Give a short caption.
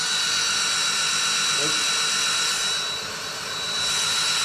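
Right-angle (90-degree) drill running steadily, spinning a dry-sump oil pump to prime a race engine's oiling system.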